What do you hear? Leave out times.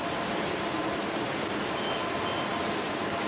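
RYOBI 758P eight-colour UV sheetfed offset press running at steady speed: a loud, unchanging mechanical rush with a faint steady hum.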